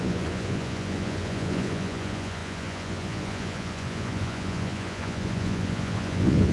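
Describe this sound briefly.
Steady rain falling with a few drop ticks.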